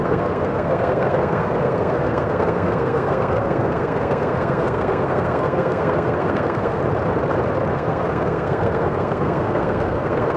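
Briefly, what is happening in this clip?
Steady rushing noise, even and unbroken throughout, with no distinct events.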